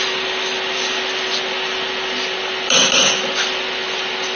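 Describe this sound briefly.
Silicone spatula stirring dry-roasted wheat flour in a nonstick pan, over a steady hum.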